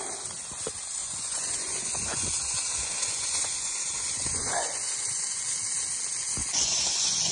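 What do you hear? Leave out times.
Steady hiss of food sizzling on a wire grill over a wood-burning tent stove.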